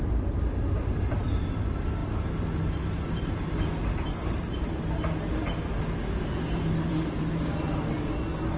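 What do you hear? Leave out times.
Kenyan SGR diesel-hauled passenger train pulling into the station alongside the platform.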